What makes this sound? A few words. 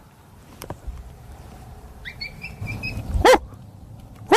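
rifle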